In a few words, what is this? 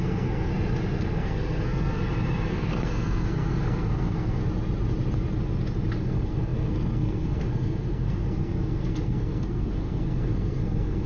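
vehicle engine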